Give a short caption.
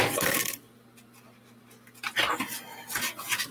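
Small handling noises of cardstock and clear acrylic stamp blocks on a craft mat: scattered light taps, clicks and paper rustles.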